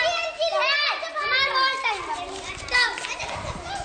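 Several children's high-pitched voices shouting and calling out, often over one another.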